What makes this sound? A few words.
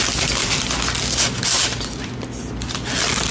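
snack wrapper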